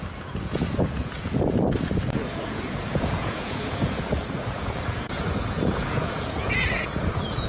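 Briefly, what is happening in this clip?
Wind rushing over the microphone by the sea.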